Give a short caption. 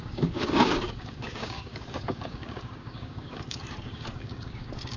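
Sounds aboard a small wooden rowing boat on open water.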